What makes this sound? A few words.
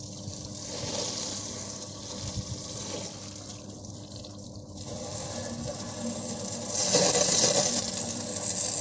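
oil flow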